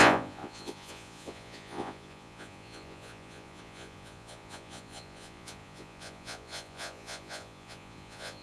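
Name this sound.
putty knife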